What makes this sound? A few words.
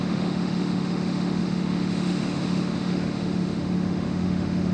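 excavator engine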